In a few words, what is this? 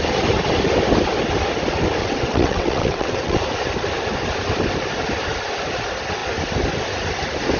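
ocean waves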